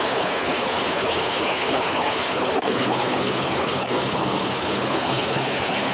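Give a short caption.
Bombardier Q400 turboprop taxiing, its two Pratt & Whitney PW150A engines and six-bladed propellers running steadily: a continuous drone made of several even propeller tones, with a thin high whine above it.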